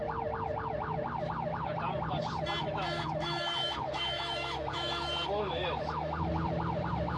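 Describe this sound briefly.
Fire engine's siren heard from inside the cab.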